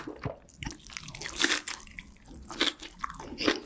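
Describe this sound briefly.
Close-miked eating: wet, crunchy chewing and smacking as a sausage and kimchi are bitten and chewed, a dense uneven stream of small crunches and clicks.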